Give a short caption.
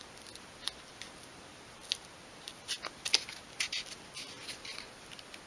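Paper masking tape crackling and rustling as strips are pressed and smoothed onto a small wooden model boat hull, in scattered short crackles and clicks with brief pauses between.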